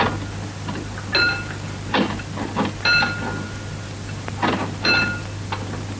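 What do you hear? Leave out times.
Hand-cranked level-crossing barrier winch being turned: irregular sharp metallic clinks, about a dozen, several with a short bell-like ring, over a steady low hum.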